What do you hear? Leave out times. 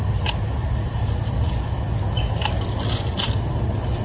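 Pruning shears snipping tomato plant stems: about five sharp clicks.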